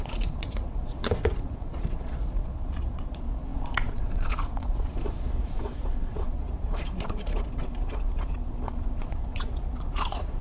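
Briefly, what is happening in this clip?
Close-miked biting and chewing of a McDonald's chicken nugget: irregular crisp crunches and wet mouth clicks.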